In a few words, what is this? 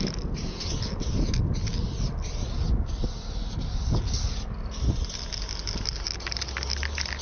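spray can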